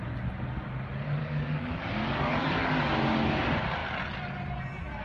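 A truck engine running, swelling to its loudest about three seconds in as its pitch rises and then falls, then easing back.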